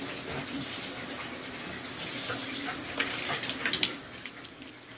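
Dogs scuffling in play on a wooden floor: a steady rustling hiss with scattered clicks and taps, the sharpest about four seconds in.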